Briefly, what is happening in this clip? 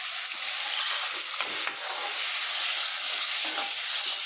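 Steady sizzling from a yogurt-and-gram-flour kadhi mixture in a hot metal kadhai while it is stirred with a metal ladle, with a few sharp clicks of the ladle against the pan.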